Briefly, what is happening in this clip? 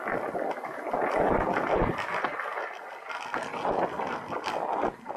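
Mountain bike being ridden over a rough dirt trail: steady tyre noise on the ground with irregular clicks and rattles from the bike, and wind buffeting the microphone.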